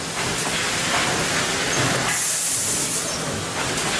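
Automatic bag packaging machine running with a steady mechanical clatter. About two seconds in comes a burst of air hiss lasting about a second, part of a cycle that repeats every three and a half seconds.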